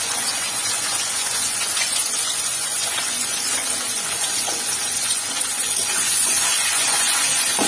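Freshly added chopped onions sizzling in hot oil in a kadai, a steady hiss. Near the end a metal spatula knocks and scrapes against the pan as they are stirred.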